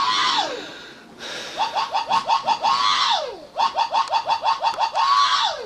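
A high-pitched voice: three long wails that rise and then fall away, with quick choppy runs of short yelps, about eight a second, between them.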